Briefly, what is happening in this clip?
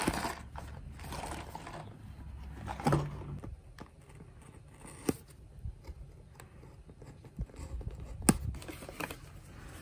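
A cardboard LEGO box being handled and opened, with light taps and scrapes.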